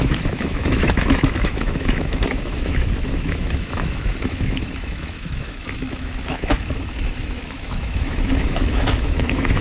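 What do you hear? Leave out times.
Mountain bike rolling fast down a dirt trail: tyre noise and wind rumble on the camera microphone, with frequent knocks and rattles as the bike goes over bumps.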